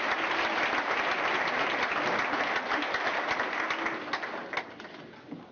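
Audience applauding: dense clapping that dies away about five seconds in.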